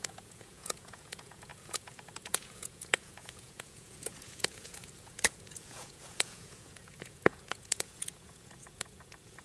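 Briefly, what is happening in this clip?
Knife slicing through a dry sausage on a wooden log, with scattered irregular sharp clicks and taps.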